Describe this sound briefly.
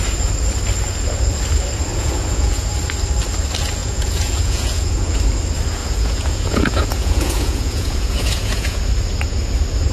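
Forest ambience: a steady, high-pitched insect drone holds throughout over a low rumble.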